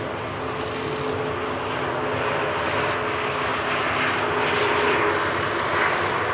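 Embraer E190-E2 airliner's turbofan engines running as the jet rolls down the runway after landing: a steady rush of jet noise with a low hum, growing slightly louder in the second half as it passes.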